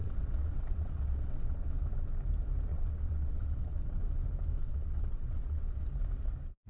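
Car driving slowly along a dirt road: a steady low rumble of tyres and engine, which cuts out for a moment near the end.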